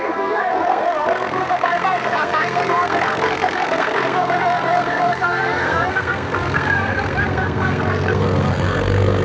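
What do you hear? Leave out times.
Modified rice-tractor engines running hard as they race through a muddy paddy, with lively shouting voices over them.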